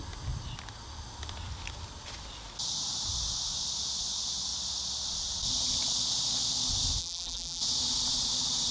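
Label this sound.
insects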